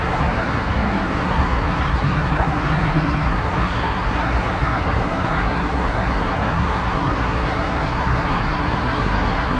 Binaural ambience outdoor alley patio next to highway
8.5 minutes of sitting on a patio next to busy I-35 at night. 'Binaural'-esque rig using micbooster clippy lavs stuck into silicone ears into a Zoom H6.
primo, street, field-recording, micbooster, cars, road, street-noise, alley, interstate, binaural, turnpike, city-noise, overpass, noise, ambience, wind, em272, stereo, urban, patio, highway, traffic, city, clippy, outdoor